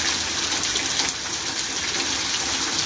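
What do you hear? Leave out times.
Heavy rain falling steadily, with runoff pouring off the edge of the porch roof in streams.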